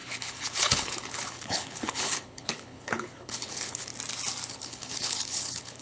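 Thin packaging wrap crinkling and rustling as it is pulled off a small accessory case, in irregular handling noises with a light knock about half a second in.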